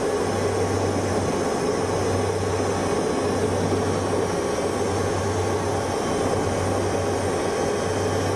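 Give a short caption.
Helicopter cabin noise in flight: a steady rush of engine and rotor noise.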